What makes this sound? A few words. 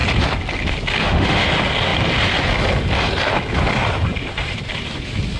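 skiing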